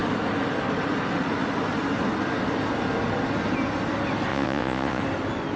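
Caterpillar 6015B hydraulic mining excavator running steadily while loading a haul truck: a constant low engine hum under a broad rushing noise.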